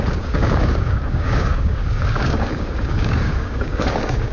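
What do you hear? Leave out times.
Wind buffeting the microphone of a mountain-bike action camera, with the bike rattling and the tyres crunching over a loose dirt trail; many short knocks and clicks come from the rough ground.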